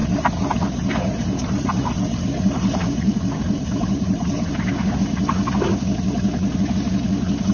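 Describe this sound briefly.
Pressure washer running steadily with a low, rapidly pulsing rumble.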